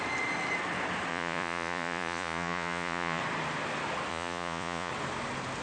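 Steady hiss of light rain falling on a wet street, with a faint low hum of distant traffic under it.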